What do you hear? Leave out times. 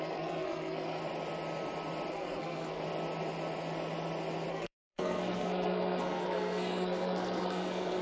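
Power Mac G5's cooling fans running fast and loud as a steady whooshing drone with a low hum, during a live-DVD boot before the system's modules load and the fans settle.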